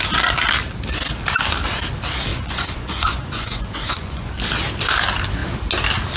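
Aerosol can of Watco clear lacquer spraying in short hissing bursts, about two a second, as a finish coat goes onto a carved wooden pencil blank.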